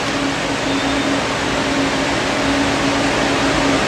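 Steady background hiss with a faint, even hum underneath, and no voice: the room noise of a small room picked up by a phone microphone.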